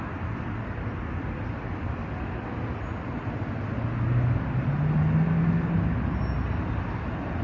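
Low rumble of motor traffic, with one vehicle's engine note growing louder about three and a half seconds in, rising slightly in pitch, then fading away.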